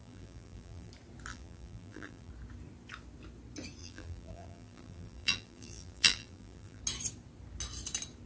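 A person eating with a spoon and fork: chewing, with a scattering of short sharp clicks that grow louder and more frequent in the second half.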